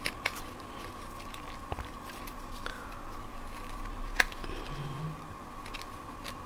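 Plastic passion fruit opener scoring around the rind of a yellow passion fruit: scattered small clicks and faint scraping, with one sharper click about four and a half seconds in.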